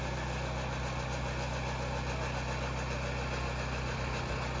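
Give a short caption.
Portable rail grinder's small petrol engine running steadily while its grinding wheel works the rail head, a steady engine hum under an even grinding hiss.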